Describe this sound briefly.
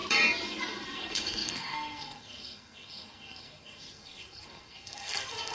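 Machete chopping into a green coconut's husk.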